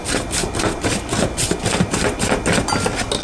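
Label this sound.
blender cup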